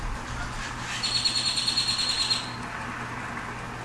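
A bird sings one rapid trill of high, evenly repeated notes lasting about a second and a half, starting about a second in, over a steady low hum.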